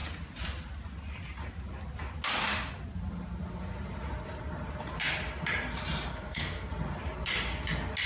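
Sharp knocks on a hard surface: one loud knock about two and a half seconds in, then a run of about eight quicker knocks in the second half.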